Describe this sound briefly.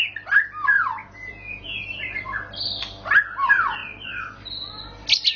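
White-rumped shama (murai batu) singing: a run of varied, rapid whistled phrases.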